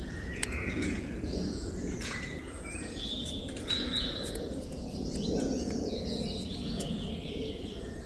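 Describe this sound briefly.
Small birds chirping and calling in short phrases throughout, over a low steady rumble.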